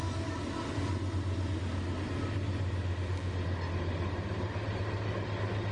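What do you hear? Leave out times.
Air horn of a pair of GE AC44i diesel-electric locomotives hauling an empty ore train uphill.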